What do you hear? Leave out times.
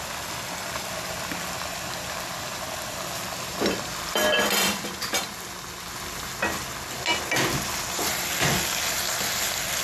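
Spinach sizzling in a hot pan while a wooden spatula stirs it, with scrapes and clattering knocks against the pan.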